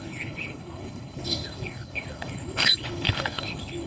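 Outdoor rural ambience with small birds chirping and a faint steady high-pitched tone, broken by one sharp click a little before three seconds in, the loudest sound, with a few softer clicks after it as the tiller's rotary parts are handled.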